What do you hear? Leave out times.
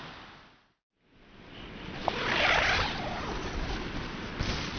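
Small waves lapping on a black sand beach.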